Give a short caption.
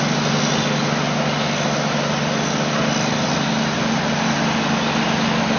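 Heavy diesel prime movers hauling an oversize mining dump-truck load, engines running under load with a steady low drone and tyre noise as they pass and draw away.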